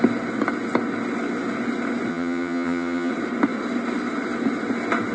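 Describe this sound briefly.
Steady hum and hiss of an old camcorder videotape soundtrack, with a few faint clicks scattered through it.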